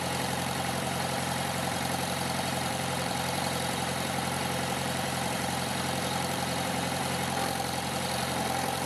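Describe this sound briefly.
1969 Allis-Chalmers industrial loader-backhoe tractor's engine idling steadily.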